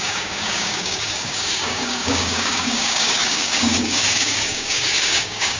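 Thin plastic bag rustling and crinkling as white rice grains are poured from it onto a small brass plate and stirred in by hand. The rustling comes in uneven bursts, busiest in the middle of the stretch.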